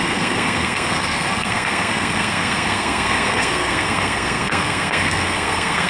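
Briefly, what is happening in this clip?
Light rain falling.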